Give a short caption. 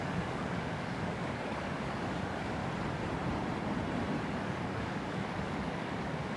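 Mountain stream rushing loudly over rocky cascades and rapids as a steady white-water noise.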